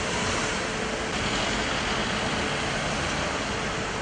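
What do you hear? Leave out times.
Street traffic: cars driving slowly past.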